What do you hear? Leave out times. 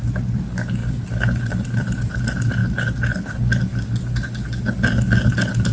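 Wooden stir stick mixing epoxy resin in a plastic measuring cup: faint, irregular scraping ticks against the cup.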